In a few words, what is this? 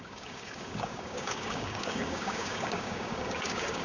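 wind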